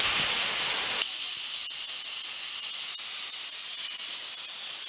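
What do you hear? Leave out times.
A small 0-4-0 narrow-gauge steam locomotive, a replica of a Lewin engine, blowing off steam in a loud, steady hiss.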